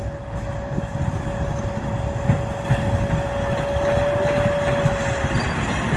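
2TE116 two-section diesel locomotive approaching, its diesel engines rumbling louder as it nears. A steady whistling tone, typical of this class's turbochargers, fades out about five seconds in. Wheel clatter over the rails builds near the end.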